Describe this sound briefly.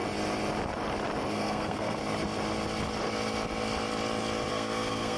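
Motorcycle engine running steadily while riding, its pitch drifting up and down with the throttle, with wind noise on the microphone.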